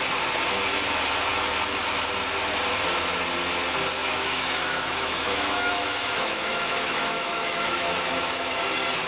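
Sawmill bandsaw running steadily and cutting timber boards as they are fed through.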